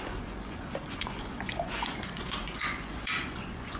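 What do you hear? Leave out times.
A Belgian Malinois chewing purple carrot pieces.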